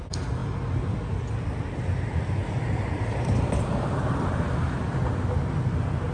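City street traffic noise: cars running along the street with a steady low rumble, swelling in the middle as a vehicle passes.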